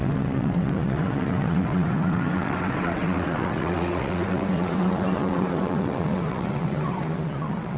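Street traffic with a vehicle engine running steadily, a low, unbroken hum under a wash of road noise.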